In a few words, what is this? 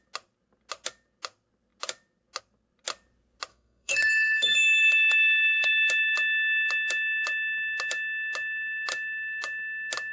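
ticking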